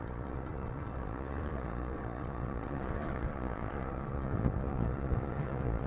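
Steady road and wind noise from riding along a road, with a vehicle's motor running underneath.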